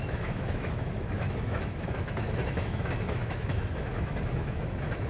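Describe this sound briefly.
Long string of Herzog open-top rock cars rolling past at steady speed: a continuous rumble of steel wheels on rail, with clickety-clack over the rail joints.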